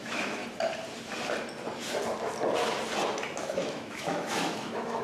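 English Mastiff bitch in labour moving about restlessly, with a run of short breathy sounds about once or twice a second and a few light clicks.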